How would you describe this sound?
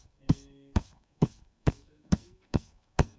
Sound effects > Human sounds and actions
I use my notebook and rub my fist onto it but I used the back instead the front
notebook, sounddesign